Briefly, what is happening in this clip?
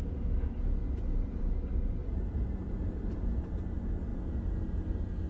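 Liebherr LTM mobile crane's diesel engine running steadily, heard from inside the operator's cab: a low rumble with a faint steady whine above it.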